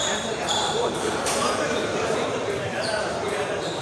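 Table tennis balls ticking off tables and paddles in a large hall, a few sharp clicks with two clear ones in the first second, over background chatter.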